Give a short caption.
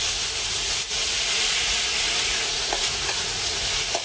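Chicken, ginger, wood ear mushrooms and carrots sizzling steadily in a hot frying pan as they are stirred and tossed with a silicone spatula, with a few light scrapes and taps against the pan.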